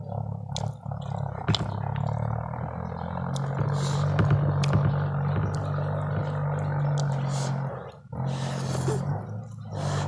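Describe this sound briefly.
Close-up eating sounds: chewing and wet mouth clicks from someone eating rice by hand.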